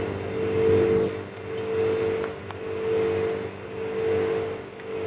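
A faint humming tone that swells and fades about once a second, with a tiny tick or two.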